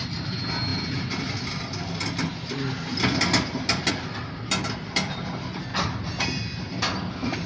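Freight train rolling slowly through the yard: a steady low rumble with irregular clicks and knocks.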